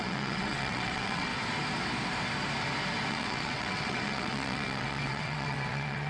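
A live rock band's closing wash of noise: guitars, bass and drums in a dense, steady roar, joined by a low held bass note and a large gong struck by the drummer near the end.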